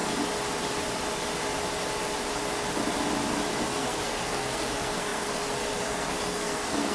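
Steady background hiss with a faint constant hum: room tone with no clear event, and a few faint soft swells near the start, about two and a half seconds in and near the end.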